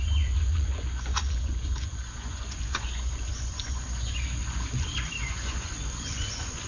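Riverside outdoor ambience: a steady low rumble under a continuous high insect drone, with scattered short bird chirps and two sharp clicks a second and a half apart.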